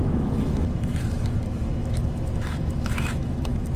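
Knife skinning a raw African pompano fillet on a plastic cutting board, the blade slicing and scraping along the skin with scattered crackling clicks and a sharper knock near the end. A steady low rumble runs underneath.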